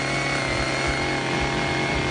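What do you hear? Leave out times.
Two-stroke chainsaw engine, converted into a back massager with a flat plate in place of the bar and chain, running steadily under the throttle.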